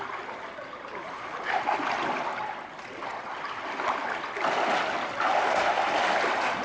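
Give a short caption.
Canal water splashing and sloshing close by from a person swimming.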